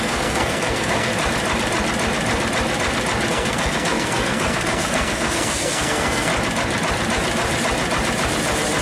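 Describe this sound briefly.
Sawmill band saw running steadily with a fast low pulse, its blade cutting slabs from a jamblang (Java plum) log on the rolling carriage, with repeated stretches of hissing as the cuts go through.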